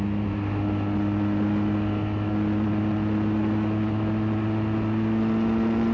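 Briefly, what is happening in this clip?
BMW R1200GS LC's boxer-twin engine pulling at highway speed, its note climbing slowly as the bike speeds up.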